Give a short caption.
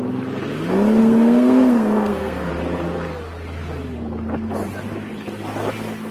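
Off-road vehicle engine running while driving a sandy dirt trail.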